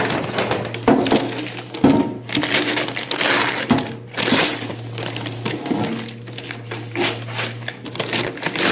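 Gift wrapping paper being torn and crumpled by hand, an irregular crackling rustle that goes on and off, over a faint steady low hum.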